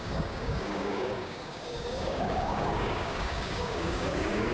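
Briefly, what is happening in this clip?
Off-road motorbikes riding around an indoor dirt track, their motors' pitch rising and falling as they accelerate and slow, over a low rumble.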